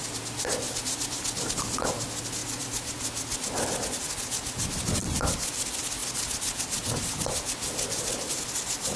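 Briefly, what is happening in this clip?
Fingers rubbing and scratching close to the microphone.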